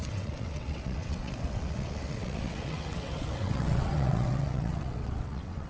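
Street traffic noise: a car passing close by, its engine and tyre noise rising to a peak about halfway through and then fading.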